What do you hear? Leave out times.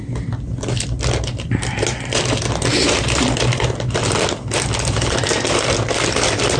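Mail package being opened by hand.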